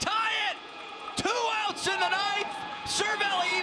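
Speech only: a male TV baseball broadcaster talking over the home-run call.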